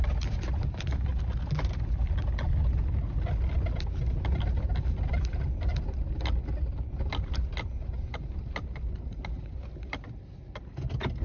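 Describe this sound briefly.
GMC pickup truck driving slowly over a rough field, heard from inside the cab: a steady low rumble of engine and tyres with scattered clicks and knocks as the truck bounces.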